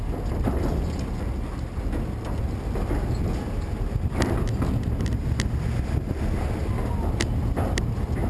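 Wind buffeting the microphone over the low rumble of a hooklift truck driving with a loaded dumpster. There are a few sharp knocks about halfway through and again near the end.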